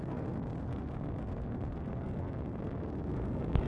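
Steady low rumble of the Ares I-X's four-segment solid rocket motor in flight. There is a brief click just after the start and another near the end.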